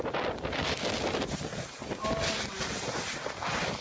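Avalanche air blast sweeping over the camera: a loud, gusting rush of wind and blown snow buffeting the microphone.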